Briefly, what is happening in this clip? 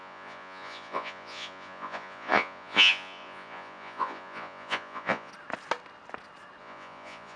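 Tennis balls being struck by racquets and bouncing on a hard court during a rally: a run of sharp pops at irregular spacing, some loud, some faint.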